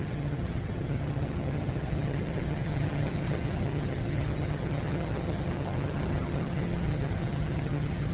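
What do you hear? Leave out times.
Sea surf washing and breaking against a rocky shore, swelling and easing gently, with wind rumbling on the microphone.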